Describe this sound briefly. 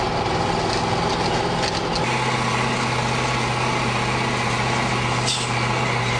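Truck engine running under way, heard from inside the cab along with road noise.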